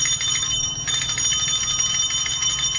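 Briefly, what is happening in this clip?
Altar bells (sanctus bells) shaken at the elevation of the host during the consecration, a rapid jingling ring in three bursts.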